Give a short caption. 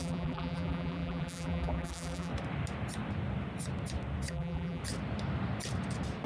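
A knife scraped down a ferrocerium (ferro) rod again and again, striking sparks onto fatwood shavings to light them. It makes short, sharp rasps at an uneven pace.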